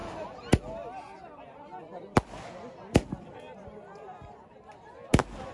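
Fireworks going off outdoors: five sharp single bangs at uneven gaps of about one to two seconds, over a crowd's chatter and shouts.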